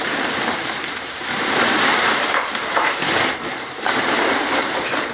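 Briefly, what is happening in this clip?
Sand and gravel pouring from a bag into the gap under a stone step slab to pack it up: a continuous gritty rush that swells and eases several times.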